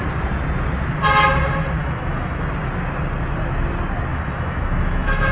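Two horn honks, a short one about a second in and a longer one near the end, over a steady low rumble.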